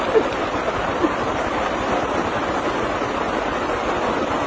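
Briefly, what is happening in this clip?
Steady rush of flowing stream water.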